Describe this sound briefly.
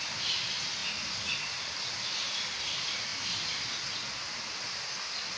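Steady hiss of rain falling on wet paving and standing water, with faint high chirps now and then.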